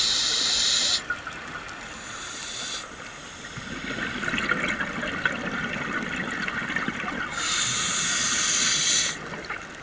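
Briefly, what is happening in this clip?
Scuba diver breathing through a regulator underwater.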